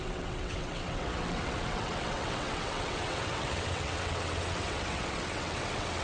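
Loud, steady machinery noise of a ship's engine room running, an even hiss across the range over a low hum.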